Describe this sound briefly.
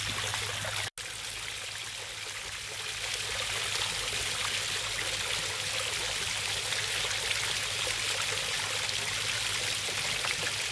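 Water from a stacked slate urn fountain bubbling up from its top and splashing steadily down over its rim and sides.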